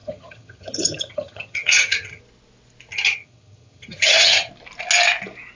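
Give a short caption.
Close-miked drinking of iced cola from a glass mug: small wet mouth clicks and gulps, with liquid and ice sounds.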